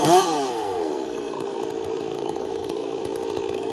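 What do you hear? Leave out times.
Two-stroke chainsaw making a felling cut in a large tree trunk.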